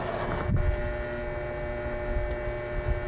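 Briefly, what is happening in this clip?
Steady electrical hum.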